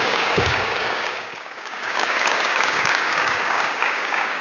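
Audience applauding. The applause thins out about one and a half seconds in, swells again, then tapers off near the end.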